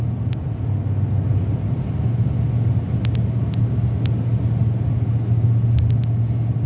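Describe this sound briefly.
Steady low drone of a car cabin at highway speed, engine and tyre noise on a wet road, with a few faint clicks.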